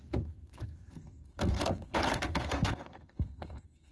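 Sharp knocks and clattering on the wooden boat as a hooked eel is swung aboard and thrashes, with a quick, dense run of hits in the middle and one more knock near the end.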